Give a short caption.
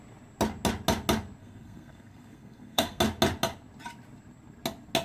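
Metal ladle clinking against the sides of an aluminium cooking pot as cooked rice is mixed.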